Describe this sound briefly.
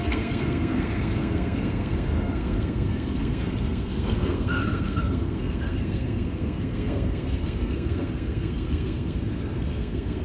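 Container freight train rolling through a station behind an electric locomotive: a steady rumble of wagons and wheels on the rails.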